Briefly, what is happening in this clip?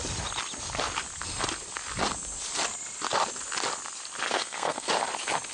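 Footsteps walking over dry grass and stony ground, an irregular run of crunching steps.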